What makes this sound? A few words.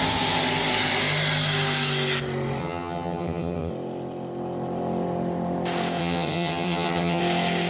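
jet boat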